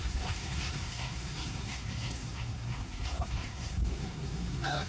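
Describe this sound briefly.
Puppy whimpering.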